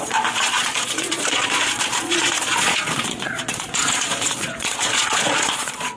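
Live pearl spot (karimeen) and other fish flapping and thrashing against a perforated metal pail: a dense, irregular run of rattling, crackling clicks.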